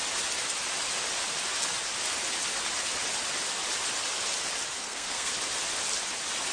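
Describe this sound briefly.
Heavy rain falling steadily, an even hiss with a few sharper drop ticks here and there.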